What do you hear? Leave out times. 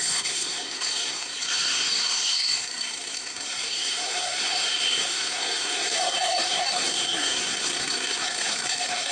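Electric tram running on its rails.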